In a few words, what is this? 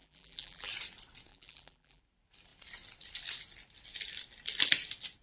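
plastic bag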